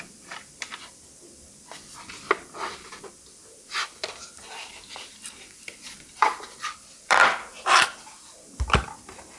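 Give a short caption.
Handling noise from a plastic-cased mini LCD projector being turned over in the hands.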